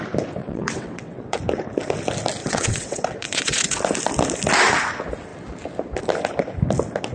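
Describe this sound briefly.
Many fireworks going off at once.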